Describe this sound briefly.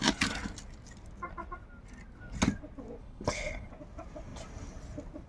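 Chickens clucking in short calls, mixed with the scraping of a knife cleaning a singed goat leg and a few sharp knocks.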